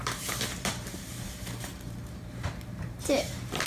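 Plastic pouch of chia seeds crinkling and rustling as it is tipped over a blender jar, with a few sharp clicks, over a low steady hum.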